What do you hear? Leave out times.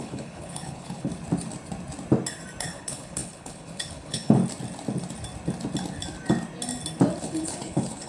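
Wire whisk beating pancake batter in a glass bowl.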